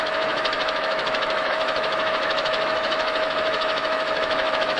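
Milling machine's tungsten carbide gang cutters machining the bedways of a lathe bed casting. A steady mechanical whine runs with a fast, even pulsing.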